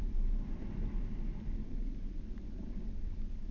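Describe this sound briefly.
Underwater ambient noise in shallow surf water.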